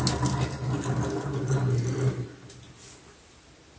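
A 1/50-scale diecast Mercedes-Benz Arocs tractor unit and multi-axle Nooteboom ballast trailer model pushed by hand across a wooden tabletop, its many small wheels rolling with a low rumble and light clicks for about two and a half seconds before it fades.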